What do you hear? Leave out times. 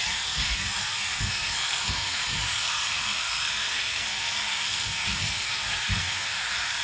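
Electric dog grooming clippers running with a steady buzz as they cut through an Airedale terrier's coat, with a few brief low thumps from handling.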